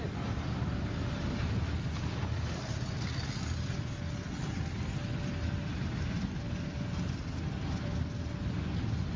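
A long coal train's open-top wagons rolling past close by: a steady heavy rumble of steel wheels on the rails, with faint short squeals coming and going throughout.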